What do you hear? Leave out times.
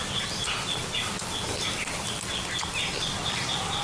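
Eating sounds: a crusty baguette sandwich bitten and chewed, with scattered sharp crunches. Behind it is a steady yard background with a high, rapidly pulsing chirp that comes and goes and a few bird calls.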